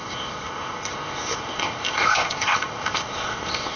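Eating utensils, a metal spoon and chopsticks, clicking and clinking against bowls and seafood shells: one sharp click at the start, then a quick cluster of several about two seconds in.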